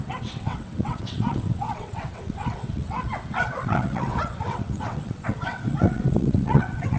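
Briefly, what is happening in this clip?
A flock of birds calling: many short calls overlapping with no let-up, over a steady high-pitched hiss.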